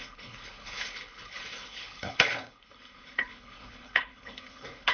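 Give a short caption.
Butter sizzling faintly as it melts in a cocotte on a gas hob, with a few sharp clicks and knocks of kitchen utensils.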